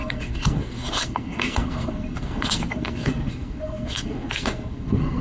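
Tarot cards being handled and laid one onto another on a pile, making faint, irregular soft clicks and slides of card on card, one or two a second.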